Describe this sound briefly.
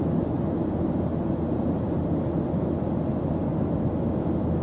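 Jet airliner cabin noise in cruise flight: a steady, even roar of engines and rushing air, heaviest in the low range with a low hum underneath.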